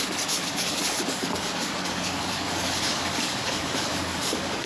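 Steady low hum of the garage background, with faint rubbing and a few light taps as a hand wipes down the plastic engine-bay panel.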